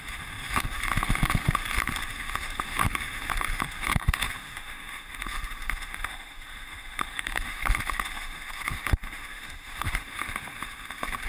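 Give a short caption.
Mountain bike running fast over loose slate rock: a constant rattle and clatter of tyres and frame, with frequent sharp knocks as the wheels hit stones.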